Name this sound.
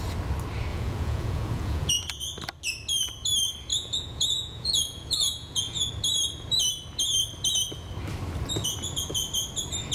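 chirping call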